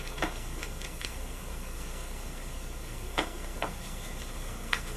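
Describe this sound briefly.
A handful of faint clicks and taps from the small metal and plastic parts of a Johnson Sabra 4 spincast reel being handled and fitted back together, spaced irregularly.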